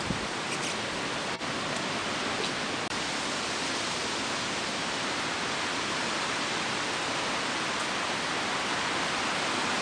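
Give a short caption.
Steady rush of hurricane wind and rain through tall evergreen trees.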